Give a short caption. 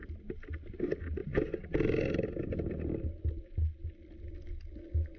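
Muffled underwater sound from a camera held below the surface while swimming: a constant low rumble with gurgling, sloshing water.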